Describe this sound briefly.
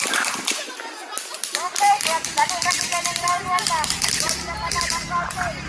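Voices of several people calling out across an open field.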